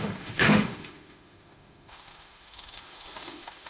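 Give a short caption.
Metal strut parts and hand tools being handled.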